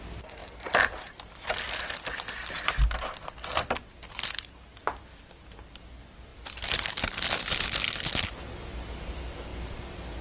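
Thin clear plastic bag crinkling and rustling in irregular bursts as hands work a clear round figure base out of it, with a soft thump about three seconds in and a few light clicks near the end.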